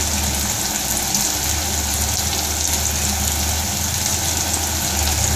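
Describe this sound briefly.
Chopped onions and whole garlic cloves frying in hot oil in a kadhai: a steady sizzle with small crackles, the onions still pale at an early stage of browning. A low steady hum runs underneath.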